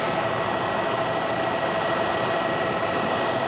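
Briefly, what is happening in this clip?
Helicopter in flight heard from inside the cabin: a loud, steady rotor and engine noise with a constant high whine over it.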